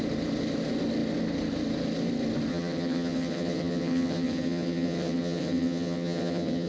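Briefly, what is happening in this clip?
Twin supercharged GM 598 cubic-inch big-block V8s of a Cigarette Racing Top Gun 38 offshore boat, running loud and steady.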